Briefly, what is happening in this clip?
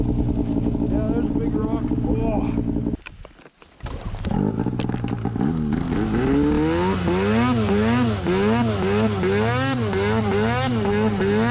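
Arctic Cat two-stroke mountain snowmobile engine.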